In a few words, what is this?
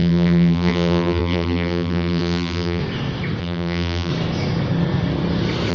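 vehicle engine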